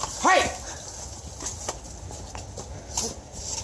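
A man's single loud, short shout of "hey!", followed by a few faint, scattered light knocks.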